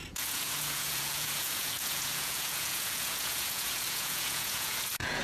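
Steady rain falling on a wet, puddled gravel driveway and grass, an even hiss of drops. It starts suddenly about a third of a second in and cuts off just before the end.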